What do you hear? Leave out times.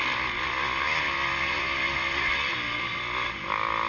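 Race quad's engine running hard on a dirt trail.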